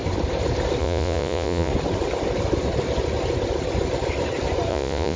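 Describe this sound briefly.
Boat engine running steadily as a small harbour boat passes close by, a fast, even chugging.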